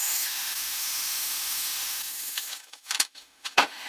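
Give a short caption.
Bandsaw cutting a curve through a weathered wooden board: a steady hiss of the blade running through the wood.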